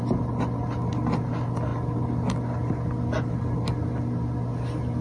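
A steady low electrical hum, with a few faint scattered clicks and rustles.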